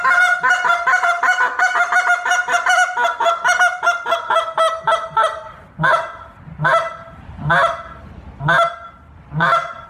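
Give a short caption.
Acrylic goose call blown by hand, giving goose honks.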